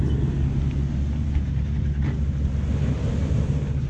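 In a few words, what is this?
wind noise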